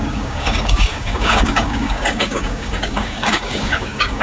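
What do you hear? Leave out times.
Plastic cables, connectors and tubing being handled, with scattered light clicks and knocks and some rustling, while power cables are routed and plugged in.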